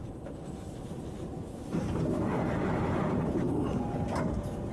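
Sotetsu 10000 series electric train heard from the cab: a rushing noise swells up about one and a half seconds in and runs for about two seconds, and a single sharp clack comes near the end.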